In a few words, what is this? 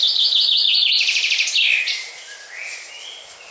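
songbird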